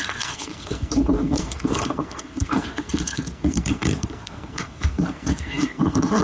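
Coloured origami paper being folded and creased by hand, rustling and crinkling in irregular soft crackles and clicks.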